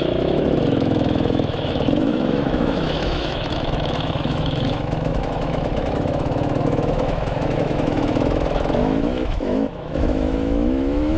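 Dirt bike engine running, then revving up in several rising sweeps over the last few seconds, with short dips between them as the bike accelerates and shifts.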